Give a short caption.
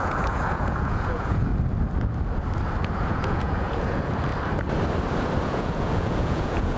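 Strong, gusty storm wind blowing outdoors and buffeting the microphone.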